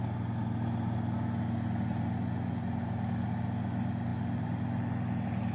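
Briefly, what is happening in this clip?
Diesel engine of a New Holland tracked combine harvester running at a steady pace as the machine crawls along the edge of a rice field, a constant low drone.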